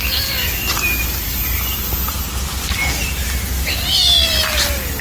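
A cat meows twice: a short call at the start and a longer one about four seconds in that slides down in pitch. A brief noisy rustle follows near the end.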